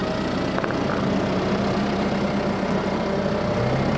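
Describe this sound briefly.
Diesel tractor engine running steadily under load as it pulls a slurry tanker.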